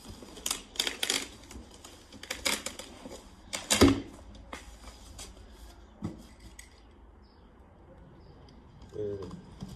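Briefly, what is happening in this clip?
A large cardboard box being pulled open and handled: several sharp knocks and scrapes of cardboard, with short bursts of low voices now and then.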